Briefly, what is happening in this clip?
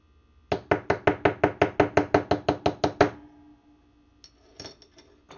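Light hammer taps on metal with a short ring.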